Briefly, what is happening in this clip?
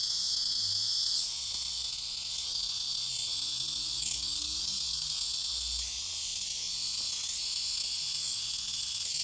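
Garden hose spray nozzle running a steady jet of water, rinsing cleaning solution out of a cotton air filter and splashing onto concrete.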